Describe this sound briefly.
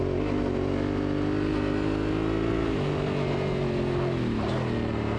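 Yamaha Ténéré 700's 689 cc parallel-twin engine running under way on a ride.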